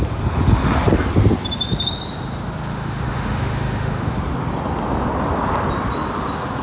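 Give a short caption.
Street ambience.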